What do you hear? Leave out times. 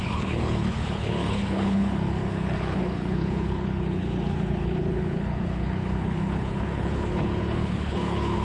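Go-kart engine heard from the driver's seat at race pace, its pitch climbing as the throttle opens and dropping sharply when it lifts for corners, several times over.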